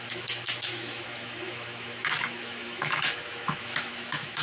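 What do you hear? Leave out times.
Small plastic toy kitchen utensils clicking and tapping against a tabletop as they are picked up and set down, in irregular clusters of light clicks.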